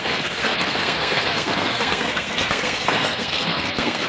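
Firecrackers going off in a continuous, dense crackle with no break.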